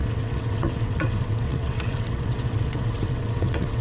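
Wooden spatula stirring a soft tomato, onion and garlic sauté in a stainless steel frying pan as it cooks down, with a few sharp scrapes and taps of the spatula against the pan over a steady low sizzle and hum.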